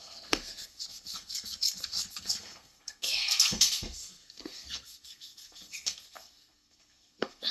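Wet Magic Eraser (melamine foam sponge) rubbing hard against a plastic toy cowboy hat in short scrubbing strokes, with louder scuffs about halfway through and again near the end.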